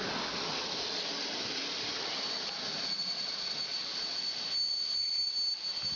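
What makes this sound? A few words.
train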